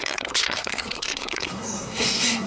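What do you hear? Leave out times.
Plastic wrapping of a small parts kit crinkling and crackling in the hands as it is opened, in irregular sharp crackles.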